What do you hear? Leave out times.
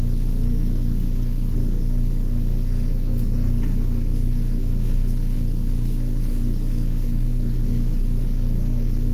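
Steady low machine hum, as from an appliance or fan running.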